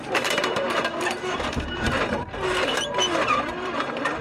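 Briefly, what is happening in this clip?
Small electric belt sander running, with a tool steel rod pressed against its belt to grind off the sharp edges.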